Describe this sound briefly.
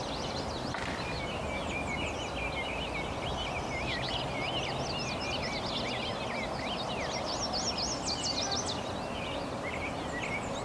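Several songbirds singing throughout, with many quick overlapping chirps and trills, over a steady background hiss.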